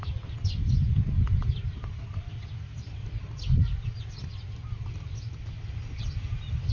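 Rabbit chewing a strip of ripe papaya: quick, irregular little munching clicks over a steady low rumble, with one thump about three and a half seconds in.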